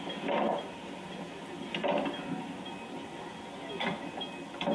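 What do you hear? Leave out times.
Metal clanks from a manual railway switch stand as its hand lever is unlatched, swung and latched to throw the track switch.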